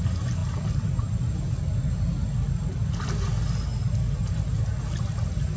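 Light water sloshing and trickling as macaques move in shallow muddy water, with a few small splashes, the clearest about three seconds in. A steady low rumble runs underneath.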